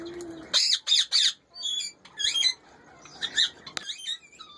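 Indian ringneck parakeets giving a run of short, high-pitched squawks in several bursts, starting about half a second in, alarmed as the nest pot holding their chicks is disturbed. A single sharp click about two-thirds of the way through.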